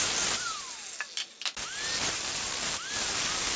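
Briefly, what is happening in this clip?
Electric angle grinder with a sanding disc on a backing pad, running and sanding a pine board.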